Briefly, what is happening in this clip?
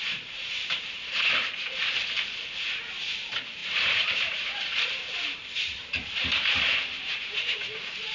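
Donkeys pulling and chewing hay at a hay feeder: an uneven rustling and crunching with scattered sharp crackles, and short stretches of low rapid munching.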